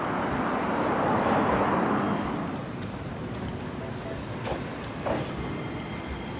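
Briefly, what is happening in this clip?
Road traffic: a vehicle passing.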